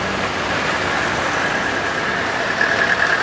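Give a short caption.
Heavy road traffic: cars, trucks and buses running in a congested queue.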